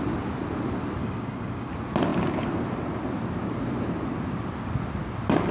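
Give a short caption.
Fireworks bursting.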